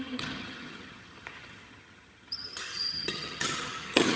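Badminton play on an indoor court: irregular sharp racket strikes on the shuttlecock and squeaks of court shoes on the gym floor, louder and busier near the end.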